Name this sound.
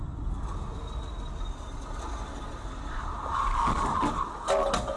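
car crash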